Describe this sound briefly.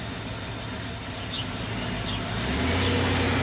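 A car door shuts with a knock.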